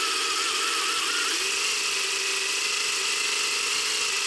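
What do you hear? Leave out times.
The small electric motor of a 3D-printed V8 engine model running, driving its plastic crank, pistons and belt pulleys with a steady high whine.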